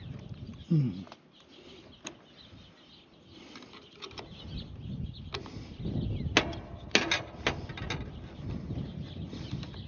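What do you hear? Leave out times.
Hand wrench clicking and clinking on a riding mower's battery terminal bolt as the cable is reconnected and the nut tightened, with scattered metal clicks and scrapes.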